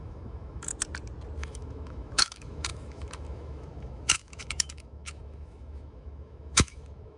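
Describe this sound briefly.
Mauser C96 broomhandle pistol: metallic clicks and clacks as it is loaded from a stripper clip.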